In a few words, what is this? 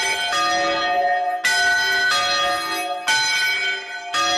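church bell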